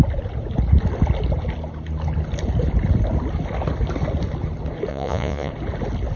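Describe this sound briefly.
Wind buffeting the microphone in uneven gusts, a low rumbling noise, with faint lapping of water at the shore.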